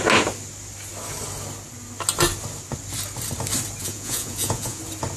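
Glass cake plate being handled and shifted on a glass hob: two sharp clicks near the start, more clicks about two seconds in, then a scatter of light ticks and taps.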